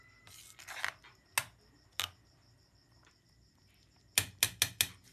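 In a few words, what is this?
kitchenware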